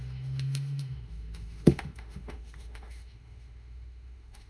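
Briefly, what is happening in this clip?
Paper and cardstock being handled for gluing.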